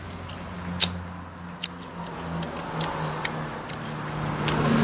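Close-up chewing and crunching of a mouthful of spicy papaya salad, with scattered sharp clicks, the loudest about a second in. A low hum comes and goes underneath, and the chewing noise grows in the last couple of seconds.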